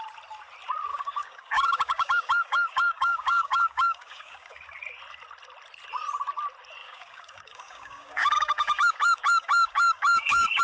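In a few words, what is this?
zebra dove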